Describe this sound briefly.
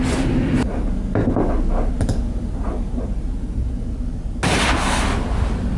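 Hands rubbing together briskly to warm up, with the nylon sleeves of a padded jacket rustling.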